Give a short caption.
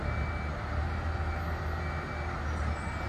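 Volvo diesel engine of a Colmar SL160D railcar mover running under load as it pulls a rail wagon, a steady deep rumble. Over it, a high warning beeper repeats at an even pace.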